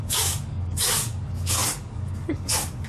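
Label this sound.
cat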